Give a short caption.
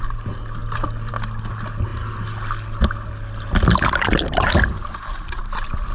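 Water splashing and gurgling around a camera at the water's surface as a freediver swims.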